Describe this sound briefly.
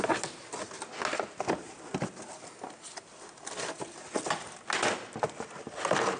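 Mini Cooper's fabric-covered inner fender liner being worked out of the front wheel well by hand: irregular rustling, crinkling and scraping of the liner against the body, with a few sharp clicks now and then.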